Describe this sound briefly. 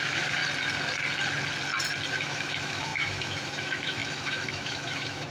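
Ghevar batter deep-frying in hot oil in a deep pot, a dense crackling sizzle full of tiny pops.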